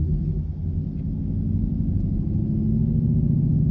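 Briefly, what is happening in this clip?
Ford Mustang GT's V8 engine heard from inside the cabin while cruising.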